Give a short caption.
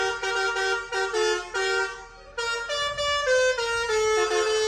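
Basuri telolet multi-tone bus horn played from a pianika-style keyboard, sounding a quick tune of changing notes.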